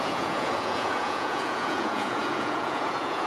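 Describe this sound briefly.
A train passing at speed on the rails.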